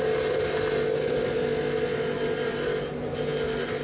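Clarke 8-inch bench grinder running steadily with a wire wheel, its motor humming while the wire wheel scratches and scrubs a dirty steel pin clean.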